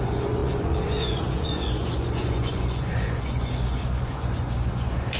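Backyard ambience: a steady high-pitched insect drone over a low rumble, with a couple of short faint chirps about a second and a half and one and a half seconds in.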